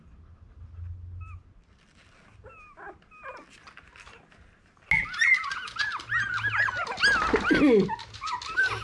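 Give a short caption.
Two-week-old Miniature Australian Cattle Dog puppies squeak and whimper now and then.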